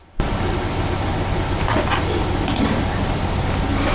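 Two sharp clicks from computer handling, about two and about two and three-quarter seconds in, over steady low room noise with a faint hum. A loud click at the very start marks the screen recording beginning.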